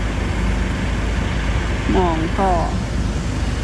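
Steady low rumble of an idling vehicle engine, running evenly under the speech.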